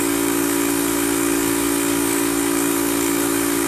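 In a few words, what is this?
air compressor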